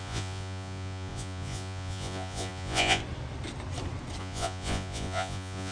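Scattered light metallic clicks and taps of a screwdriver and small parts being handled on a Rochester Monojet carburetor body on a metal workbench, with one louder clack about two and a half seconds in, over a low steady hum.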